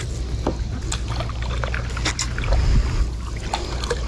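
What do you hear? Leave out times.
Kayak paddling: the paddle blade dipping and water trickling and dripping off it, with scattered small clicks and splashes over a steady low rumble.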